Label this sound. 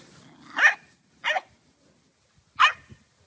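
dog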